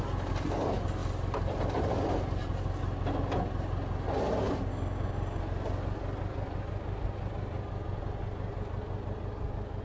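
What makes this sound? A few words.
tractor engine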